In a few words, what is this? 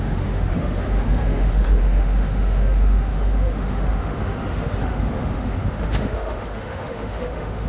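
traffic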